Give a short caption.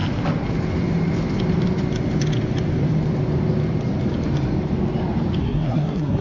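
Steady ventilation hum in a parked Boeing 747-400's cabin, with scattered clicks and knocks from passengers getting off.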